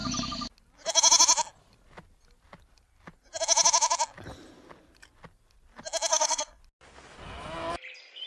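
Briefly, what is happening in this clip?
A run of animal sounds.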